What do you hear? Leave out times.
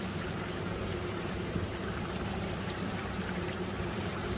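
Chicken pieces simmering in their own juices in a large aluminium pot, a steady bubbling hiss.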